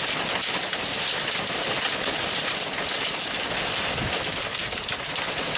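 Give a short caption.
Heavy thunderstorm rain beating on window glass.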